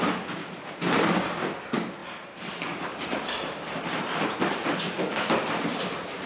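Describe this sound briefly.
Two people grappling and throwing each other on a padded mat: scuffling feet, rustling uniforms and repeated thuds of bodies hitting the mat.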